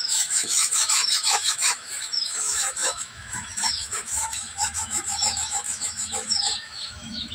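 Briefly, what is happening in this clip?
Sandpaper rubbed back and forth by hand over a carved wooden panel.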